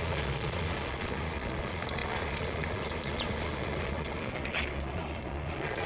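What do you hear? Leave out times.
Chickpea and potato kebab patties sizzling as they deep-fry in hot ghee in an aluminium pot over a wood fire, a steady hiss with occasional sharp pops.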